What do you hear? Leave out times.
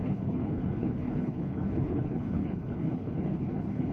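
Steady engine and airflow noise inside a passenger airliner's cabin in flight: an even, low rush with faint steady tones above it.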